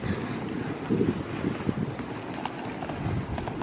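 A wheeled suitcase rolling over tarmac and stone paving slabs, its small wheels rumbling and clacking irregularly at the joints, with footsteps.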